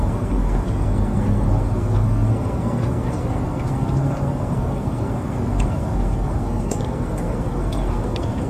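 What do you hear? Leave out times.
Steady trickling and gurgling of aquarium water, typical of a filter or airstone running, with scattered faint drip-like clicks.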